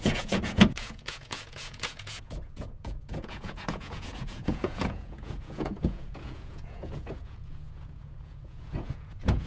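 Detailing brush scrubbing the dusty plastic console and trim of a tractor cab: quick back-and-forth scratchy strokes, dense for the first few seconds, then slower and softer, with one harder stroke near the end.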